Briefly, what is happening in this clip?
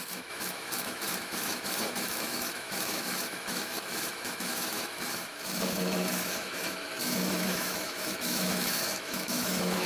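Wood lathe spinning a blank of epoxy-soaked craft paper (paper micarta) while a sphere-jig cutter scrapes shavings off it: a continuous rasping cut that swells and eases unevenly.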